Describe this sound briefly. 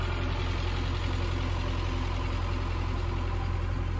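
Tractor's diesel engine running steadily under load as it pulls a potato planter, a constant low drone throughout.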